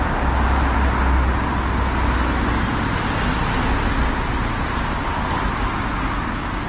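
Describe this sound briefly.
Road traffic on a city street.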